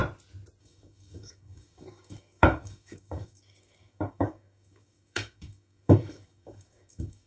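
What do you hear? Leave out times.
A rolling pin knocks and rolls against a hard countertop as thin dough sheets are rolled out.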